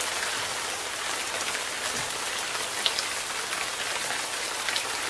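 Steady rain falling, faint and even, with the odd single drop ticking out above it.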